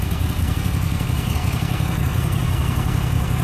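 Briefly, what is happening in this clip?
Moto Guzzi V85 TT's air-cooled 853 cc transverse V-twin idling steadily in neutral.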